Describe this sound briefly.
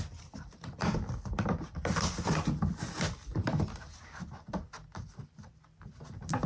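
Barbie doll box packaging being pried and peeled open by hand: irregular rustling, crinkling and snapping of cardboard and plastic.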